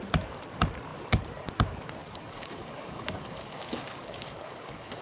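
A wooden stake being driven into the ground with the back of a hatchet. There are four hard knocks about half a second apart in the first two seconds, then lighter, sparser taps.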